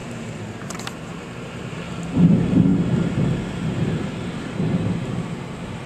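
Thunder: a low rumble that breaks suddenly about two seconds in and rolls on for a few seconds, swelling once more before it fades.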